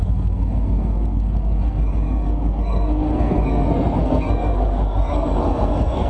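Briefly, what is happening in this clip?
Freight train cars rolling past close by: a steady heavy rumble of steel wheels on the rails, with clickety-clack and short spells of high-pitched wheel squeal.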